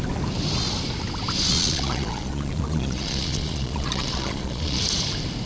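Fly reel's drag whirring in short repeated bursts as a hooked bonefish runs and takes line, over a steady rumble of wind on the microphone.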